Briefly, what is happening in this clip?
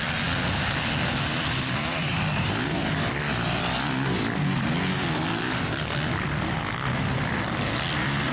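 Motocross bike engine running close by, revving up and down.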